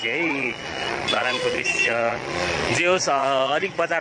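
Busy market-street sound: several voices of passers-by, one drawn out for most of a second near the end, over the low running of a small motor vehicle passing close by.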